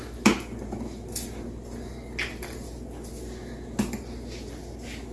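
Seasoning shaker bottles being handled on a wooden table: two sharp clicks, about half a second in and again about four seconds in, with a few fainter ticks between, over a steady low hum.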